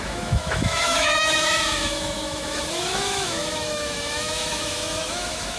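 Parrot Rolling Spider mini quadcopter's motors and propellers whining, the pitch shifting up and down as the drone manoeuvres, loudest a second or two in. Two short low knocks near the start.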